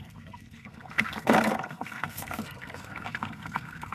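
Water dripping and splashing from a lifted mesh fish trap into a plastic bucket as its catch is shaken out, with a louder splash about a second in.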